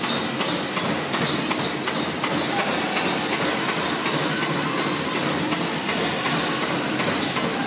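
Dense, steady rattling and jingling from the bells and jingles on the regalia of a crowd of pow wow dancers moving past in a packed hall.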